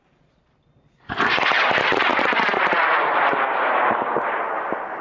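A high-power rocket motor starts up suddenly about a second in: a loud roar full of rapid crackling. It fades slowly as the rocket climbs away.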